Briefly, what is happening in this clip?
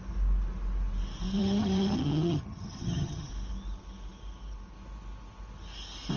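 Weimaraner puppy snoring in its sleep.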